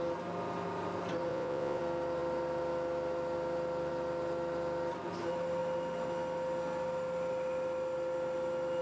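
Hydraulic press pump and electric motor running with a steady whine while the ram retracts. About a second before the end, the whine falls in pitch as the pump winds down.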